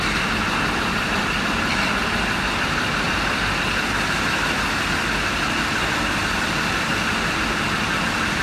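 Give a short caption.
Steady idling rumble and hum of trains standing at a station platform, a diesel rail motor and an electric train among them, with faint steady high tones over a constant low rumble.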